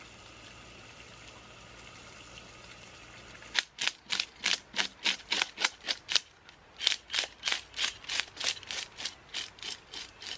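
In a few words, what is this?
pouring water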